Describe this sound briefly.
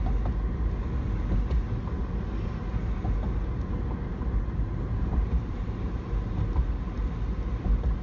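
Steady low rumble of a car driving along a road, heard from inside the cabin: tyre and road noise with the engine underneath.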